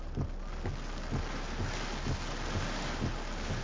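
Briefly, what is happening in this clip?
Wind-driven rain of Hurricane Idalia's outer bands.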